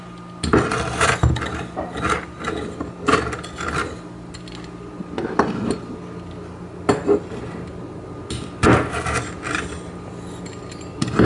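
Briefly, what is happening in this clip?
Steel pizza cutter wheel chopping and pressing a maple leaf cookie against a wooden cutting board: irregular sharp knocks of the blade hitting the wood, with the cookie cracking and crunching.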